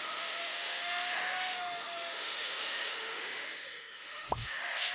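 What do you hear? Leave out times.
Deerma DX700 handheld vacuum cleaner running with its crevice nozzle: a steady rush of air under a thin, slightly wavering motor whine.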